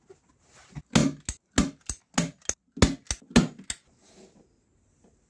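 A hand staple gun fires staples through felt lining into a wooden speaker cabinet. About a second in come about ten sharp snaps in quick succession, over roughly three seconds.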